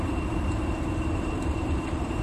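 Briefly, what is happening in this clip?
Class 31 diesel locomotive No. 31108 idling: its English Electric 12SVT V12 engine runs steadily with a thin high whine on top.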